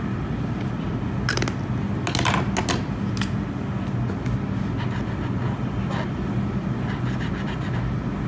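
A quick cluster of small, sharp clicks and taps about one and a half to three and a half seconds in, like a pen or other small object being handled on a desk, over a faint steady hum. Fainter scattered ticks follow.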